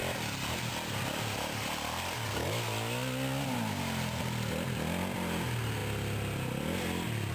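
Honda XL250R dirt bike's single-cylinder four-stroke engine revving under load as it rides through mud: the pitch climbs sharply about two seconds in, drops back, then rises and falls again near the end.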